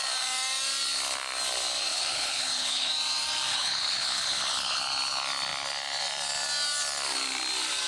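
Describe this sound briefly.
Rave 90 nitro radio-controlled helicopter flying aerobatics: the glow engine's buzz and the rotor, with the pitch sweeping up and down over and over as the model is thrown through its manoeuvres.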